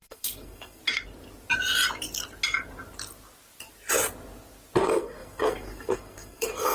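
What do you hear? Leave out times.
Close-miked eating of instant ramen noodles: wet slurping and chewing mouth sounds, with a fork and spoon clinking and scraping on the plate.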